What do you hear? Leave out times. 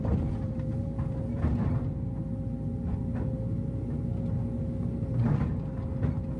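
Sumitomo SH210 hydraulic excavator running under load, heard from the operator's cab: a steady diesel engine note with a constant whine over it, broken by frequent short knocks and clunks as the bucket digs and scrapes the soil.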